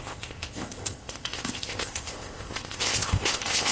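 Plastic pouch crinkling in the hands as small mozzarella balls are squeezed out through a small opening; the crinkling grows louder and denser about three seconds in.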